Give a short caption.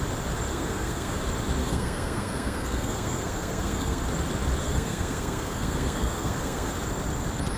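Onboard sound of an electric RC plane in flight: the brushless motor and propeller whine steadily over heavy wind rush and rumble.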